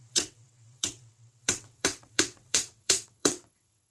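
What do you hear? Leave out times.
Small hammer tapping on a wooden birdhouse.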